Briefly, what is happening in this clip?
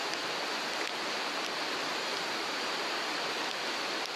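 Whitewater of a river standing wave rushing steadily, a dense hiss of breaking water.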